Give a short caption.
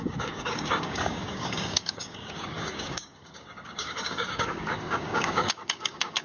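A black Labrador panting as it climbs along a metal ladder obstacle fitted with tyres.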